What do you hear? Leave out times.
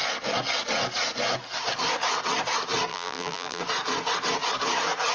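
Baking soda poured in a soft, steady hiss over a rusty steel knife blade in a stainless steel tray.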